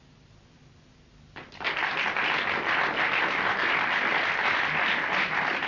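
Concert audience applauding, breaking in suddenly about one and a half seconds in and cut off abruptly just before the end.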